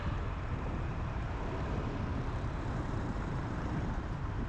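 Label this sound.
traffic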